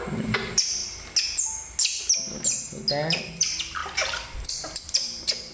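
Baby monkey giving repeated short, shrill squeaks while it is dipped into a basin of water, with light splashing of water.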